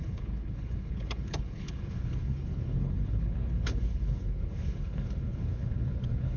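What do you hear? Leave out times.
Car driving.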